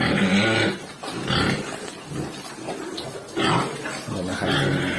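Pigs grunting at a water trough: a string of short grunts, with one sharper, louder call about three seconds in.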